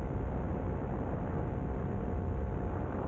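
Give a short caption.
Drone's electric motors whining steadily, several pitches held together, over a low rumble of wind on the microphone.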